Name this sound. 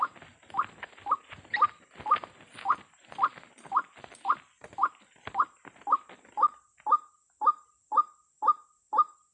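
waterhen call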